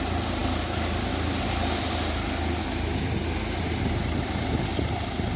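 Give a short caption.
Tractor-driven multicrop thresher running at steady speed under load as harvested plants are fed into it: a continuous low mechanical hum.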